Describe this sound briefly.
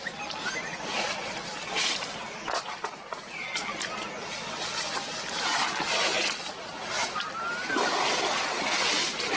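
Dry leaf litter rustling and crackling as long-tailed macaques shift about on the forest floor.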